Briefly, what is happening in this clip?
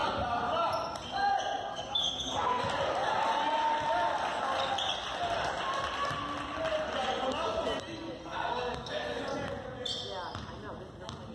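Basketball game in a gym: a ball dribbled on the hardwood court amid players and spectators calling out, echoing in the large hall.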